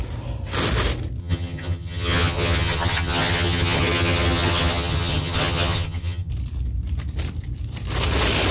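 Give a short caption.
Thin tissue paper of a sky lantern rustling and crinkling as it is handled, in irregular bursts with short quieter gaps, while its wire is twisted around a woven tiki torch canister.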